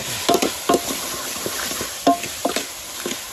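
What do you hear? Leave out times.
Metal ladle stirring and scraping in a steel cooking pot over a wood fire, clinking irregularly against the pot with short ringing knocks, over a steady sizzle of chopped vegetables frying in oil.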